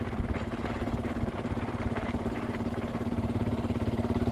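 A small river fishing boat's engine running steadily, with a rapid, even pulsing beat under a constant hum.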